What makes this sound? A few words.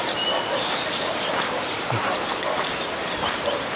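footsteps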